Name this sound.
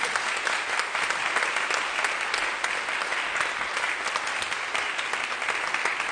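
applause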